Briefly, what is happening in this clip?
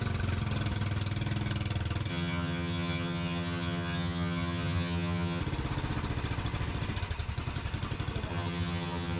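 Engine of a motorized outrigger boat running under way over the rush of wind and wake.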